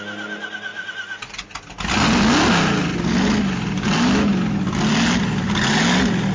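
De Tomaso Pantera GT4's Ford 351 Cleveland V8 turning over on the starter with a pulsing whine, then firing and catching about one and a half seconds in. Once running, it is blipped repeatedly, the revs rising and falling about once a second.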